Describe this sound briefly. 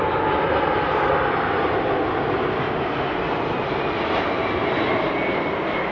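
Jet engines of a Korean Air Cargo Boeing 747-400 freighter landing.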